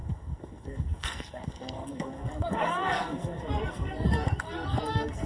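A single sharp crack of a bat hitting a pitched baseball about a second in, followed by several spectators shouting and calling out.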